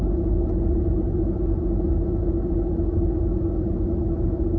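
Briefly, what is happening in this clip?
A parked car idling, heard from inside the cabin: a steady low rumble with a constant hum.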